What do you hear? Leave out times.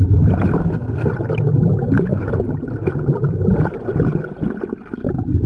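Muffled underwater bubbling and gurgling heard through a submerged camera, coming in several irregular bursts with quieter gaps and scattered sharp clicks.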